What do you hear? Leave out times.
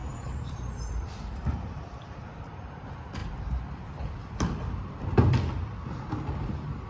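Diesel rear-loader garbage truck running down the street.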